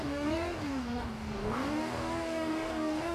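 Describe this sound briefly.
Ultra4 off-road race buggy's engine heard from inside the cockpit at racing speed, revving up and falling back again and again as the throttle is worked. Occasional knocks come through the chassis.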